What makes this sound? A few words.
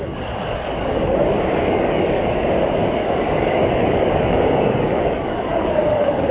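wind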